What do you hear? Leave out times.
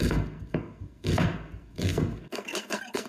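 Kitchen knife slicing an onion on a wooden chopping board.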